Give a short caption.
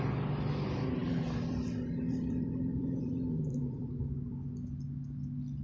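A motor vehicle accelerating through the gears.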